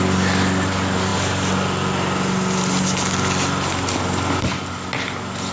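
A soccer ball kicked with one sharp thud, then a second, softer knock about half a second later, over a steady low hum.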